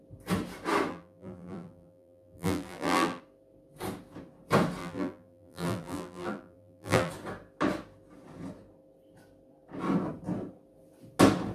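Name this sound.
kitchen utensils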